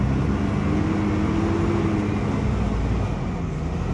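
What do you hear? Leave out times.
Heavy diesel engines of a DISD DS300N wheel loader and a loaded dump truck running hard under load as the loader tows the truck out of soft sand where it is stuck.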